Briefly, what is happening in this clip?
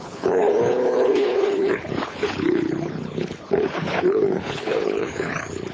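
Young lions growling and snarling as they wrestle in shallow water.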